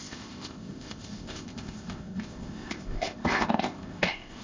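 Brief handling knocks and rustles about three seconds in, with one more just after, over a steady low hum.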